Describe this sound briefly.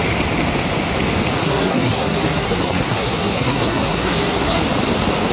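Steady rush of wind buffeting a motorcyclist's helmet-mounted camera microphone at road speed, with the motorcycle's engine and tyres under it.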